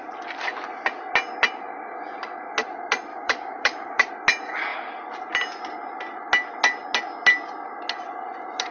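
Hammer blows on hot iron against a steel anvil, each strike ringing briefly: some twenty irregular blows at about two or three a second, with a short pause midway, over a steady background noise. The iron is being bent into a hook over the anvil horn.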